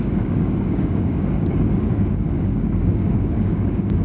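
Steady cabin noise of a jet airliner on final approach, heard from a window seat by the wing: a constant low rumble of engines and airflow. One faint tick about four seconds in.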